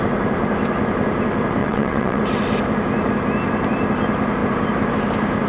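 Norfolk Southern diesel locomotives idling steadily with a low engine hum. Short hisses cut in now and then, the strongest about halfway through.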